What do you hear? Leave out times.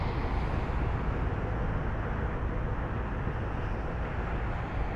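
Four jet engines of a Boeing 747-400F freighter at climb power as it flies away after takeoff: a steady, deep jet rumble that slowly grows fainter.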